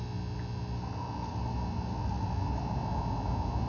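Steady low electrical hum from the running high-voltage RF apparatus, with a few faint high crackles about one and a half seconds in.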